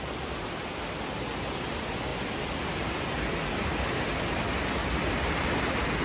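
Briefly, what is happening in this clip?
Lidder River water rushing over stones in a shallow, rocky channel: a steady rushing noise that grows gradually louder.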